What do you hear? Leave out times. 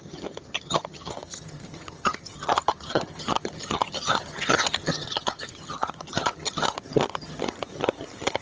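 A person biting into and chewing a hard, crunchy brown egg-shaped snack close to a clip-on microphone.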